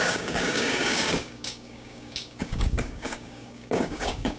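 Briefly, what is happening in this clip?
Knife blade slitting packing tape along the seam of a cardboard box, in several scratchy strokes.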